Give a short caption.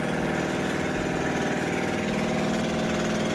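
Engine of a motorized outrigger boat (bangka) running steadily at a constant pitch.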